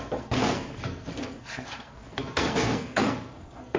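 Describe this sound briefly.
Plywood component board sliding into a metal-framed machine bay.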